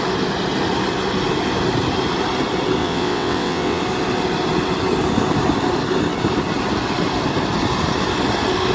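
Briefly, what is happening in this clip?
Diesel engine of a Kubota M6040SU tractor, a four-cylinder, running steadily under load as the tractor churns through a flooded rice paddy with its rotary tiller and front blade.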